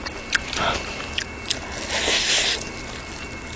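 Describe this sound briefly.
Close-miked eating of spicy chicken feet: chewing and sucking the meat off the small bones, with wet mouth sounds and a scatter of short sharp clicks.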